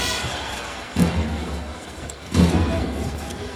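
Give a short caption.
Indoor volleyball rally.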